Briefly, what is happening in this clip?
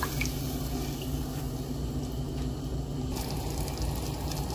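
Kadhi, a yogurt and gram-flour curry, heating in a pan as it comes up to a boil: faint bubbling and a few small ticks over a steady low hum.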